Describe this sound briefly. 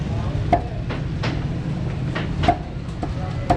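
Meat cleaver chopping chicken on a round wooden chopping block.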